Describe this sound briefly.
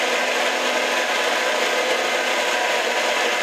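High-speed blender motor running steadily at speed, blending a thick, creamy sauce.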